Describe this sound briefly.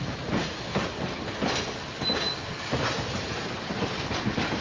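Vintage passenger coaches rolling slowly past on curved track, their steel wheels clicking over the rail joints, with a few brief high wheel squeals on the curve.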